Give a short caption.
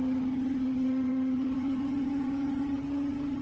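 Ford Fiesta ST150 race car's four-cylinder engine under hard acceleration, heard from inside the cockpit. Its note climbs slowly and drops sharply at several gearchanges.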